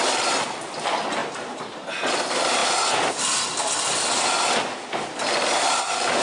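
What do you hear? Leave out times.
Chain hoist rattling and clinking steadily as its hand chain is pulled hand over hand, with a few sharp knocks.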